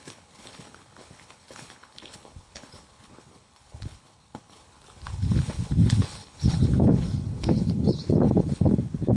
Nová kolonie, Lány, Svitavy, Česko - Outside
Walking through my hometown.